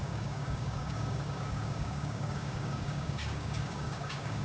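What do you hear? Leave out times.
A motor running steadily with a low hum and a thin, steady high whine.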